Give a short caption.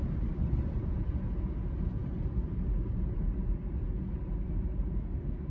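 Steady low road rumble of a moving car heard from inside the cabin: tyre and engine noise, swelling and easing slightly with traffic.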